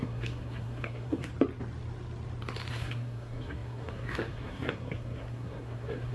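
Biting into and chewing a crunchy breaded, cheese-filled Cool Ranch Doritos Loaded snack: scattered crisp crunches over quieter chewing.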